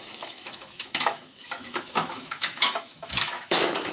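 Gloved hands unplugging and handling cables inside a desktop computer case: irregular rustles and small plastic clicks and scrapes, the loudest a longer rustle near the end.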